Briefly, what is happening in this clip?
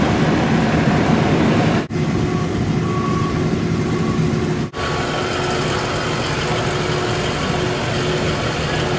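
Fire trucks' diesel engines running at idle at the scene, a loud, steady drone.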